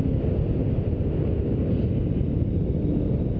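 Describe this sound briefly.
Steady wind rushing over an action camera's microphone as it flies under a paraglider, a dense low rumble with no break.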